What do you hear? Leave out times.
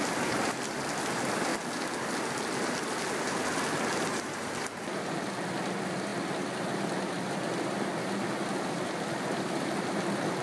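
Heavy rain pouring onto a waterlogged street as a steady hiss of falling and splashing water.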